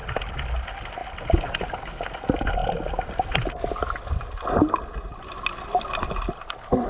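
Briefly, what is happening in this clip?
Muffled underwater sound from a camera held below the surface.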